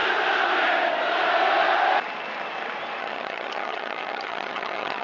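Football stadium crowd chanting together, cutting off abruptly about two seconds in to a quieter wash of crowd noise and applause.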